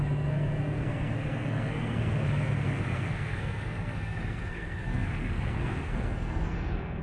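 Large diesel dump truck's engine running close by, a steady loud rumble with a low hum that eases off after about three seconds.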